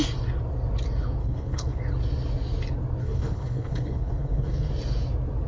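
A child's wet mouth sounds, faint smacks and slurps, as she eats a melting popsicle, over the steady low hum of a car cabin. A brief murmur of voice comes at the very start.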